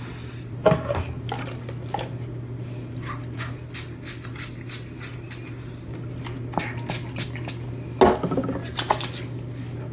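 Scattered clicks and knocks from small objects being handled close to the microphone while hair is styled, the loudest about seven and a half seconds in. A steady low hum from a running ceiling fan lies under them.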